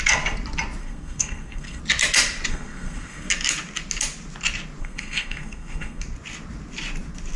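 Irregular light metallic clicks and small scrapes of a bicycle stem clamp bolt being fitted and threaded in by hand, with the handlebar clamp parts being handled; the sharpest click comes about two seconds in.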